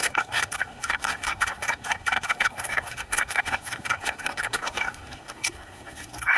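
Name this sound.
knife chopping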